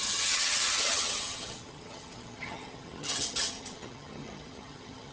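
A pan on a gas range hissing and sizzling, swelling loudly for about a second before dropping away. A few light clinks of pots and utensils follow.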